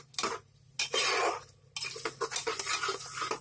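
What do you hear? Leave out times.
Metal spatula scraping and knocking against the sides and bottom of an aluminium pressure cooker, stirring a thick masala with yogurt in quick, repeated strokes.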